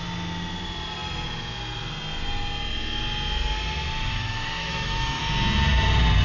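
Eachine E120 toy RC helicopter in flight: a thin, steady electric-motor whine from its brushed motors and rotors, drifting slightly in pitch. Under it runs a low rumble that grows louder about five and a half seconds in.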